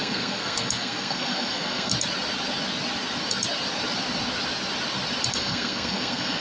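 Steady background hiss with four faint double clicks spread through it.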